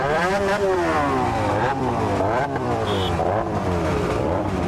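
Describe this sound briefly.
Motorcycle engines running at speed, their pitch rising and falling again and again as they rev up and ease off. Several engine notes overlap and cross each other.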